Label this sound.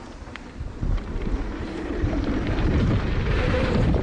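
mountain bike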